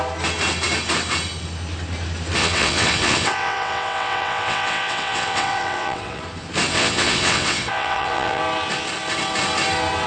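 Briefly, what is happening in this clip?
Empty covered hopper cars of a grain train clattering over a railroad diamond, their wheels banging across the crossing in an even repeating rhythm. A locomotive horn sounds several long blasts.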